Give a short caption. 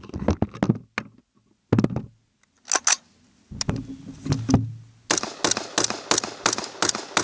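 Clicks and knocks of handling an AR-15-style rifle.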